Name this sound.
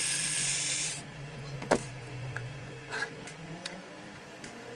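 cordless screwdriver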